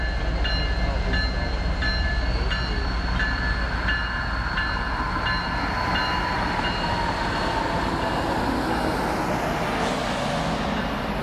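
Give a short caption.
A Norfolk Southern GE ES44AC diesel locomotive running slowly past with a deep steady rumble and its bell ringing over and over.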